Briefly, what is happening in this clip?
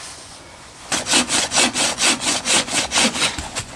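Wooden-framed bow saw cutting through a log in fast, even back-and-forth strokes. There are two long bouts of sawing.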